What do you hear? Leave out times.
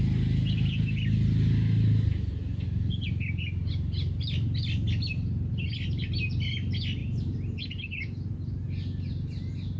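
Red-whiskered bulbul calling.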